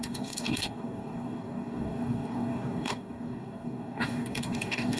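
Small clicks and taps of a circuit board and its plastic flashlight case being handled and pushed together, with a cluster of light clicks at the start and one sharp click about three seconds in.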